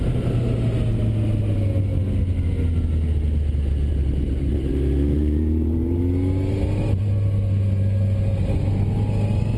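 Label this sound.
motorcycle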